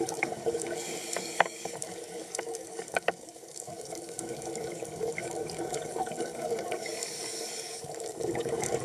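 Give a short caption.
Scuba diver breathing through a regulator underwater.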